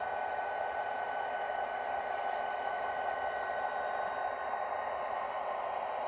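O-scale model GP35 diesel locomotives running on the track, a steady mechanical drone with several constant tones and a few faint ticks.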